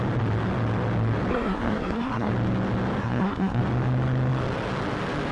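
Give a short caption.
Monster truck V8 engines with open headers running very loud and revving hard, the sound harsh and overloaded.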